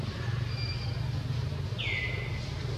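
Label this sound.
animal call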